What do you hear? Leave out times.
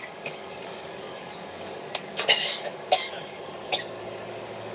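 A car engine running steadily, with several sharp knocks and a few short hissing bursts over it.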